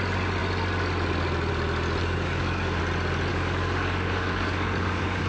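New Holland 480 tractor's diesel engine running steadily as it pulls a loaded sand trolley through soft, wet mud where it has been getting stuck.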